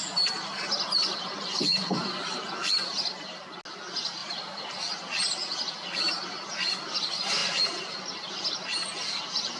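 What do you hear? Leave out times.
Background birdsong.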